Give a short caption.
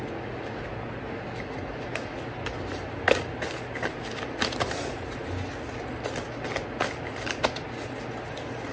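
A tarot deck being shuffled by hand: a steady run of small card clicks and taps over a low, steady hum.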